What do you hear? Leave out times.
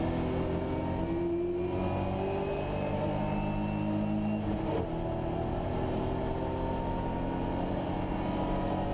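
A BMW E30 race car's engine heard from inside the cabin at racing speed. It climbs in pitch through the gears and steps down at each shift.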